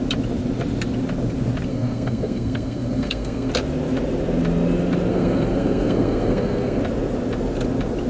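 Car engine and road noise heard from inside the moving car, with scattered light ticks and clicks. About halfway through, a steady hum comes up and the noise gets a little louder.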